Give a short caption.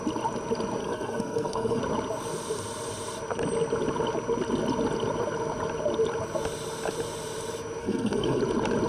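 Underwater sound picked up through a camera's housing: a steady hum, with a diver's scuba breathing.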